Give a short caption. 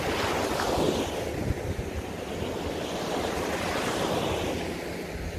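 Small waves breaking on a sandy beach and their foam washing up and draining back over the sand.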